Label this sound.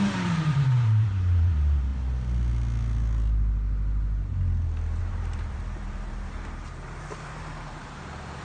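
car engine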